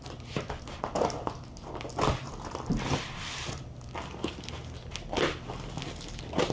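Plastic bubble-wrap mailer crinkling and rustling as the rolled package is handled and turned over, with scattered light clicks and one sharp click a little past the middle.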